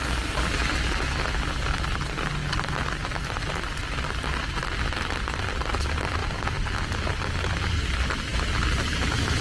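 Steady rain falling, with many small raindrop ticks close by over a low, steady rumble.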